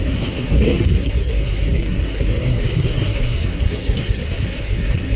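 Steady rushing of water spraying and splashing on the sea surface beside a fishing boat, mixed with wind, with a single loud thump about a second in.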